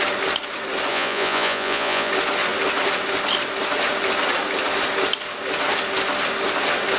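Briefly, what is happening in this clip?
Sheet-fed printing machine running, a fast even mechanical clatter over a steady hum.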